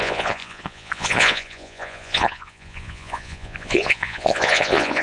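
Sea water splashing and gurgling around a camera that dips under the surface and comes back up, in irregular bursts of splash and bubbling.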